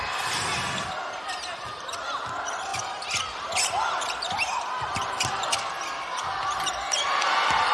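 Basketball bouncing repeatedly on a hardwood court as it is dribbled, with short sneaker squeaks from the players and crowd voices in the arena behind.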